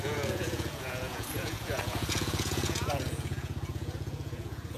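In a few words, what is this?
engine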